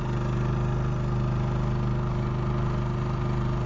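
Portable petrol generator engine running steadily at a constant speed, an even hum with no change in pitch.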